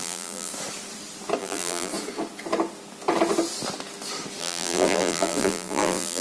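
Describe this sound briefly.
Handling noise.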